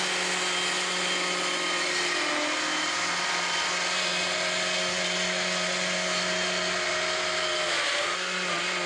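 Gas chainsaw running at high revs while plunge-cutting into a small carving log. The engine note holds steady, dipping briefly twice, once about two and a half seconds in and again around eight seconds.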